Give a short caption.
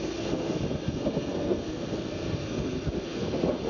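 Small petrol engine of a homemade band sawmill running steadily under load while the band blade saws through a squared timber cant.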